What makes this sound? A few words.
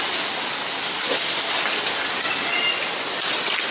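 outdoor ambience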